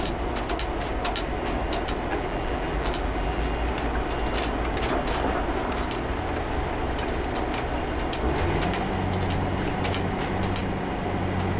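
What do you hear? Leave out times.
Hitachi Zaxis 470 LCH excavator working.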